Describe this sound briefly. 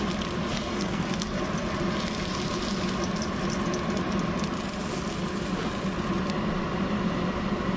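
Marinated monkeyface prickleback fillets sizzling in a nonstick frying pan as their sauce cooks down to a caramelized, slightly burnt glaze, with a steady hum underneath.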